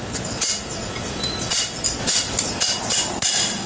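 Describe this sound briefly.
Claw hammer striking a steel rod used as a drift on a ball bearing in a forklift caster wheel leg, driving the bearing.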